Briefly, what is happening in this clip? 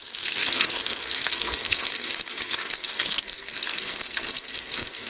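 Raw egg sizzling in a hot frying pan inside a stainless steel heart-shaped egg ring. The crackling starts the moment the egg hits the pan and carries on steadily.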